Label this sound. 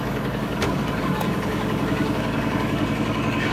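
boat engine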